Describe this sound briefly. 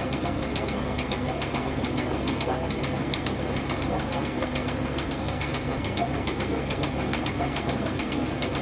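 Aquarium pump running: a steady low hum with a fast, even ticking over it.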